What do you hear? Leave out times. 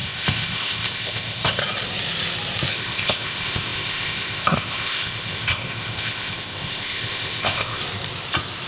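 Sliced onions, garlic and mushrooms sizzling in oil in a stainless steel pan as they are stirred, with scattered sharp clicks of the spatula knocking and scraping against the pan.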